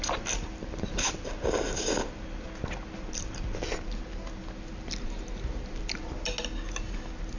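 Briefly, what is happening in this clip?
Close-miked eating of instant noodle soup: slurps of noodles and chewing, in short scattered bursts.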